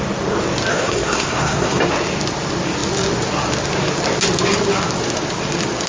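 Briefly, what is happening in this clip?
Paniyaram batter balls frying in oil in a cast-iron paniyaram pan, sizzling steadily, with frequent sharp clicks of a skewer tapping and scraping the pan as the balls are turned.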